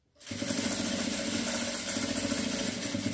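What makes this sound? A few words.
sewing machine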